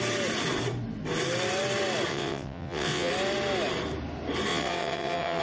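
Small electric blender pulsed four times, each burst a little over a second with brief stops between, grinding peanuts into a topping.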